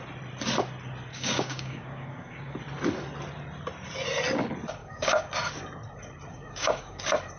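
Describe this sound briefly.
Knife chopping taro stalks and leaves on a bamboo cutting board.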